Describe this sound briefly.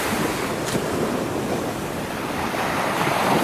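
Ocean surf breaking on a beach.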